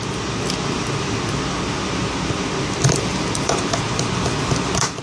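A few sharp little clicks of a small screwdriver and metal parts inside an opened iPhone 5, heard about three seconds in and again near the end, over steady background noise.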